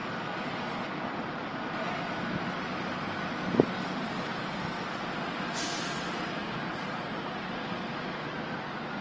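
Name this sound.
diesel locomotive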